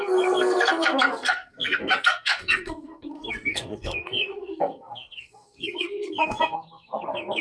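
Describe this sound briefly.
Chickens clucking and calling.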